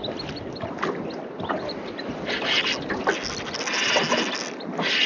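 Water lapping and slapping against the hull of a small boat, with light wind on the microphone. Louder splashy hissing comes twice in the second half.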